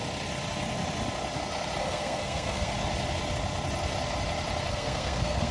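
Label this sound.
vehicle engine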